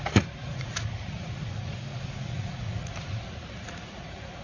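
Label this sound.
roller shade bracket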